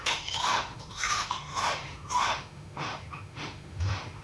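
Walkers Sunbites multigrain crisps being chewed, crunching about twice a second, the crunches growing fainter in the second half.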